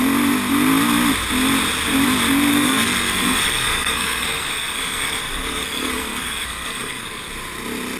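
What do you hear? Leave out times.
Dirt bike engine heard from on board the moving bike, the throttle opened and closed repeatedly so the note surges up several times and drops back, over a steady rushing noise.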